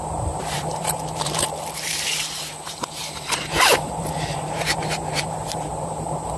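Hands handling a hard plastic toy case, with scattered light clicks and taps. About three and a half seconds in comes one short, rasping zip-like scrape, the loudest sound.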